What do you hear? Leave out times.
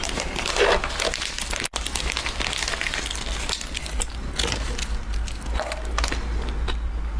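Close-miked biting and chewing of soft baked cakes, with many small mouth clicks.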